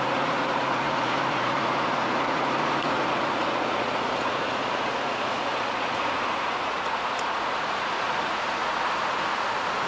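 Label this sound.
vehicle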